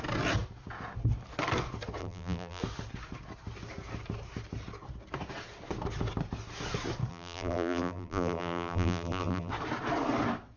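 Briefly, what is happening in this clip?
Cardboard shipping case being handled and opened.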